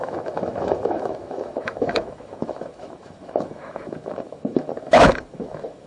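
Rustling and clattering with scattered sharp clicks, then one loud, short thump about five seconds in.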